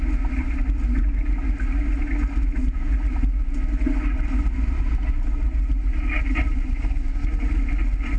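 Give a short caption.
Steady rush of water along a sailing catamaran's hull and wind buffeting the microphone as the boat sails fast, spray flying off the bow, with a heavy low rumble.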